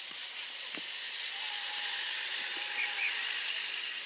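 Steady outdoor hiss that swells a little in the middle, with faint distant calls.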